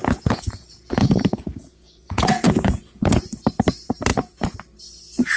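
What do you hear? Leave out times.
Handling noise from a camera being picked up and repositioned: irregular clusters of knocks, bumps and rubbing against the device and the counter, with short quiet gaps between them.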